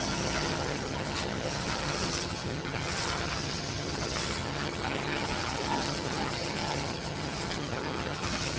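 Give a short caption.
Freight train's hopper and tank cars rolling past close by: steel wheels clacking over rail joints with a steady rumble.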